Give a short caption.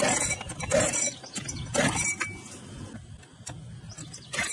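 Scattered clicks and knocks of hands handling a small gasoline engine water pump.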